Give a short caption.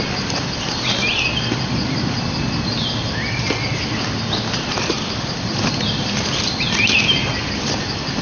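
Forest ambience: a steady high-pitched insect drone with many short, falling bird chirps repeated throughout.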